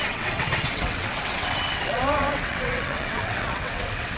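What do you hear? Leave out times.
Street noise with a vehicle engine running and faint voices in the background.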